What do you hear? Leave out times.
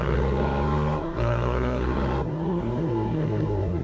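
Yamaha MT-07 parallel-twin engine with an aftermarket M4 exhaust, revving up hard under acceleration.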